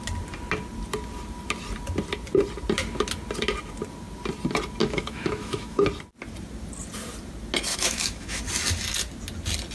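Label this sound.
knife chopping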